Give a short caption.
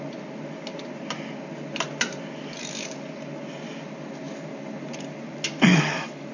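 Hand tools working on a C5 Corvette's torque converter bolts through the bell housing access hole: a 15 mm wrench and small ratchet give scattered metal clicks over a steady hum.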